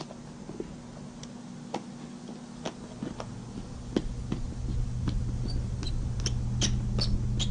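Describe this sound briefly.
Screwdriver driving a screw into a car sun visor's metal hinge bracket.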